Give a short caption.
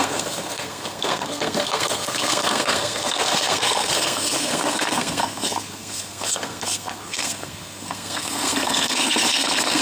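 Plastic toy shopping trolley rattling as it is pushed along, its plastic wheels and basket clattering over the ground.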